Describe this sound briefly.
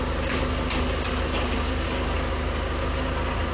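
Crane engine running steadily at idle while a timber beam hangs from its hook.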